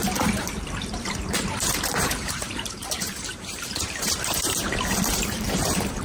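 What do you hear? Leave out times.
A small woodland stream trickling steadily.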